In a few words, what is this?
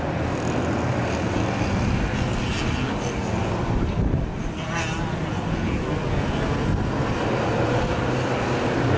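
kart engine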